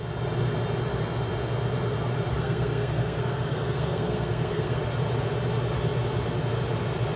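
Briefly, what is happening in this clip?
Steady machine hum, like a cooling fan.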